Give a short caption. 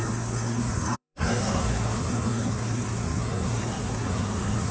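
Small electric fan running with a steady motor hum.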